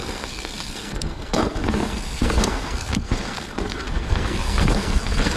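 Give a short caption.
Mountain bike riding along a dirt trail: a steady rush of tyre noise and wind on the microphone, with the chain and frame rattling and several sharp knocks as the bike goes over bumps, the trail a bit muddy here.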